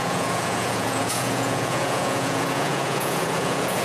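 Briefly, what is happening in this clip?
MARC commuter train's bilevel passenger cars rolling past close by, steel wheels running on the rail in a loud, steady rumble, with a few sharp clicks along the way.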